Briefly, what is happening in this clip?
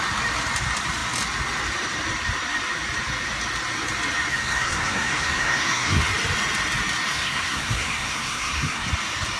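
Small Eggliner model trains running on an elevated outdoor track.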